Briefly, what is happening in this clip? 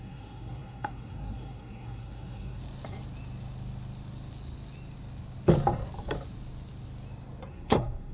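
Raw chicken sizzling as pieces are laid one by one on the hot grate of a Coleman portable propane grill, with a few light clicks of metal tongs on the grate.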